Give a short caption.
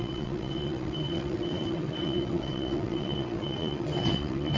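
Auckland AM-class electric train humming steadily while stopped at a platform.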